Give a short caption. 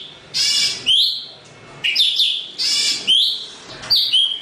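Golden-fronted leafbird singing.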